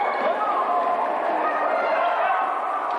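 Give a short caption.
Spectators and players calling out and talking over one another in a gymnasium during a basketball game, with a basketball bouncing on the court a few times.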